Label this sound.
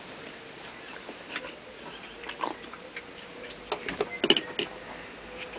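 dog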